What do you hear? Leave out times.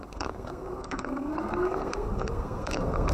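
Heybike Mars electric bike pulling away: the hub motor's whine rises steadily in pitch as it speeds up, over building wind and tyre noise, with a few sharp clicks and rattles from the bike.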